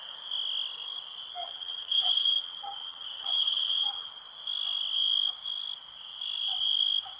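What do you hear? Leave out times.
Night chorus of insects and frogs.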